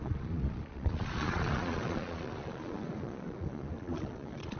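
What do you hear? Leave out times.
Small waves washing in and out over shallow water at the shoreline, swelling louder a few times, with wind rumbling on the microphone.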